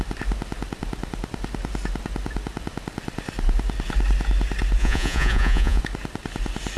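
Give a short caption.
Two-stroke snowmobile engine idling with a fast, even pulse.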